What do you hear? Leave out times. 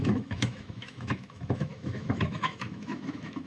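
Hands handling the opened plastic toy cassette player, moving the circuit board and wires and working the motor bracket loose: scattered light clicks and taps.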